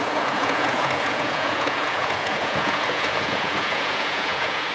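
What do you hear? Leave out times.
00 gauge Hornby Railroad LNER P2 model locomotive and its coaches running along the layout's track: a steady running noise of wheels and motor on the rails.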